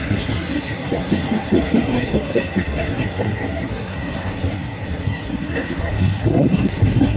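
Union Pacific double-stack container train's well cars rolling past close by: a steady rumble with rapid clacking of wheels over the rail joints, a little louder from about five and a half seconds in.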